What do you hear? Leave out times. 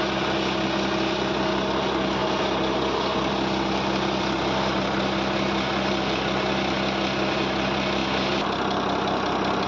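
120 hp truck diesel engine, rigged to drive a deep-borewell turbine pump through a PTO, running at a steady speed.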